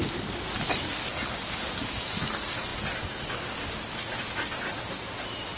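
A dog mouthing and chewing a clump of shed sheep wool in the grass, with scattered small clicks and rustles. A brief low rumble comes right at the start.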